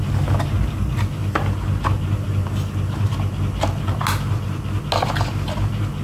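Light plastic clicks and taps from a toy garbage truck being handled and its rear tailgate lifted, with a few sharper clicks past the middle and near the end, over a faint steady low hum.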